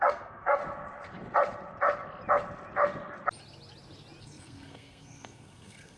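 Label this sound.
dog, pistol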